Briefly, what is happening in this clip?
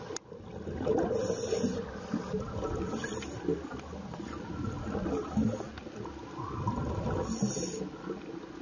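Scuba divers breathing through their regulators underwater.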